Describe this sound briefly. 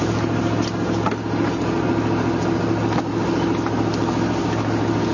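Crab boat's engine running steadily, a low even drone, with occasional light knocks over it.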